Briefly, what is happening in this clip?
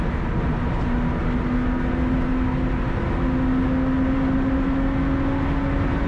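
Car engine under hard acceleration on a track lap.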